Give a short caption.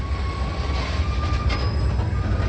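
Freight train of open-top hopper cars rolling past close by: steady heavy rumble of steel wheels on the rails.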